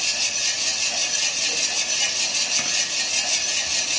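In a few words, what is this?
coffee roaster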